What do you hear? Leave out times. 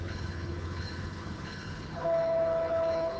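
An approaching diesel train runs with a low engine rumble.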